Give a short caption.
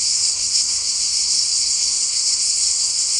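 Dense, steady chorus of cicadas, a high shrill drone with no breaks.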